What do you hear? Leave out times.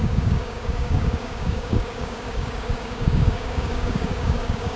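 A colony of honeybees buzzing over the open top bars of a hive box, many bees at once, the buzz swelling and fading unevenly with a low rumble under it.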